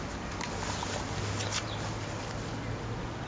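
Footsteps of a person walking, heard as a few sharp ticks about a second apart over a steady low hum.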